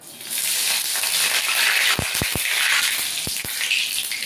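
Panch phoron, a dried red chilli and a bay leaf hitting hot mustard oil in a steel kadai and sizzling loudly as the spices temper. The sizzle starts just after they drop in. A few sharp pops come at about two seconds and again at about three and a half seconds.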